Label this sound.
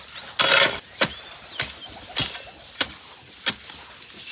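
chopping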